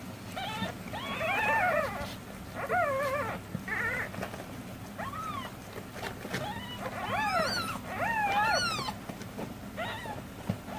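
Newborn kitten mewing repeatedly: about ten short, high-pitched mews, each rising then falling in pitch, as it crawls about looking for its mother's teat.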